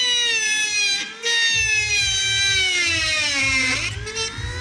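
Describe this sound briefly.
Small high-speed handheld power tool cutting.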